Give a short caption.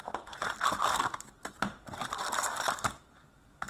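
Opening a cardboard Upper Deck hockey card box and handling its foil-wrapped packs: cardboard tearing and scraping, with the packs crinkling and clicking as they are pulled out in a row and stacked. The noises come in many short, sharp clicks and rustles.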